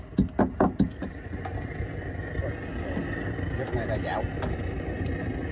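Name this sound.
mortar and pestle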